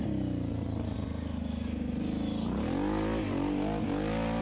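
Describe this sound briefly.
Kawasaki KFX 700 ATV's V-twin engine revving up and easing off again and again.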